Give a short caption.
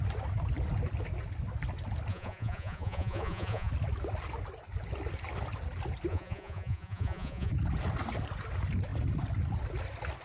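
Wind buffeting the microphone in an uneven, low rumble, over small lake waves lapping against shoreline rocks.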